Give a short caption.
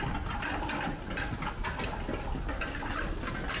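Footsteps crunching in fresh snow, with wind buffeting the microphone and scattered sharp clicks.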